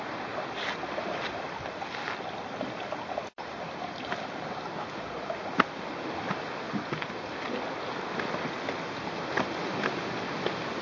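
Steady wash of water, sea waves on shore rocks and a small rocky stream, with scattered clicks of footsteps on a stony path. The sound cuts out for an instant about three seconds in.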